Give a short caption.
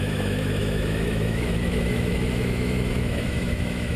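Triumph Tiger 800 XC's three-cylinder engine running steadily as the motorcycle rides a dirt track, its pitch easing gently up and down with the throttle.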